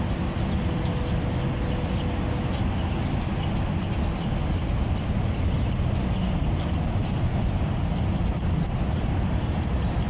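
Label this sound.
chirping animal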